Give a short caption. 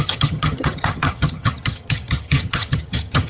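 Meat mallet pounding pork chops on parchment paper over a plastic cutting board, flattening them thin. A few spaced blows come first.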